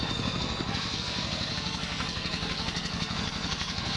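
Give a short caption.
Engine-driven homemade circular saw bench ripping a mahogany log lengthwise: the motor runs steadily under load while the blade cuts, with a bright, hissing saw noise over the engine hum.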